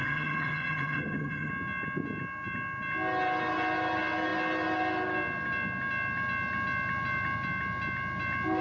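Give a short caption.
CSX freight train running, with a steady high whine and rumble throughout. The locomotive horn sounds two long chord blasts.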